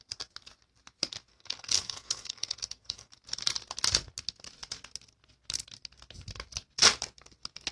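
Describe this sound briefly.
Plastic wrapper of a bar of soap being torn open and peeled off by hand.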